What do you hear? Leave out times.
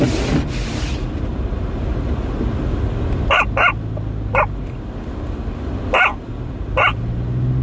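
Car cabin noise while driving: a steady low hum of engine and tyres, broken by short sharp sounds at irregular intervals, some in quick pairs.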